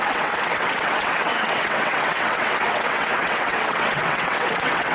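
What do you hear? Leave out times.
Audience applauding steadily in a large hall.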